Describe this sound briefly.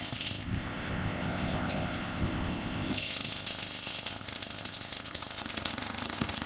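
WIPIN hand-held hydraulic breaker hammering into concrete pavement in a continuous fast run of blows.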